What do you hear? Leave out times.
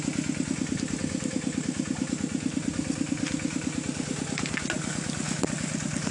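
A small engine running steadily nearby, an even low throb, with a few sharp clicks of a metal spoon against the wok.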